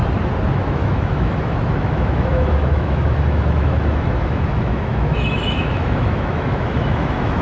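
Steady hum and low rumble of city traffic. A short high-pitched tone sounds briefly about five seconds in.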